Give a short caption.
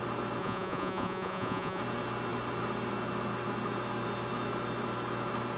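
Steady electrical hum, a buzz of several fixed tones over a faint hiss, with nothing else happening.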